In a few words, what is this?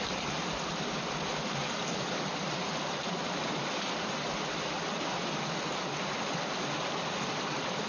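stream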